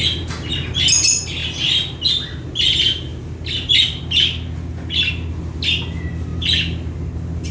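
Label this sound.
lovebird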